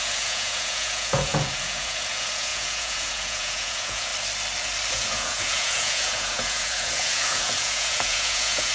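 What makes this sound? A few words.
frying food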